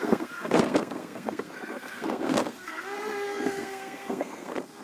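Cordless electric lawn mower running with a steady whine whose pitch dips and recovers about two and a half seconds in, with a few short, sharp noises over it.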